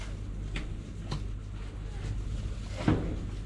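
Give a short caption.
Soft rustling and a few light knocks as fish are picked off crushed ice into a plastic bag.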